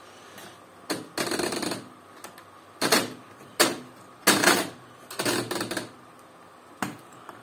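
Rotary selector knobs of a front-loading washing machine being turned, their detents clicking and ratcheting in about seven short bursts.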